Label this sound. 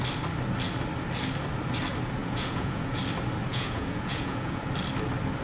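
ratchet wrench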